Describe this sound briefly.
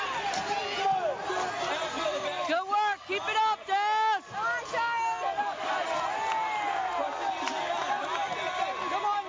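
Stadium crowd of spectators shouting and cheering, many voices at once.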